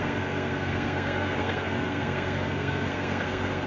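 Heavy construction machinery at a bridge demolition, its engine running steadily as a low, even drone with a faint steady whine above it and no impacts.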